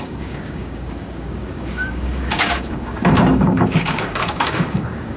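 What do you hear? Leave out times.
A door being handled: a run of sharp wooden knocks and rattles.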